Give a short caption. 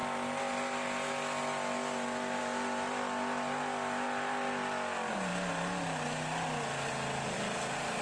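Chevy small-block V8 with an automatic transmission, revving hard under heavy load as the truck drags a weighted pulling sled.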